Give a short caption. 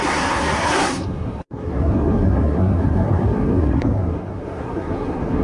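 Airbus A320 vacuum toilet flushing.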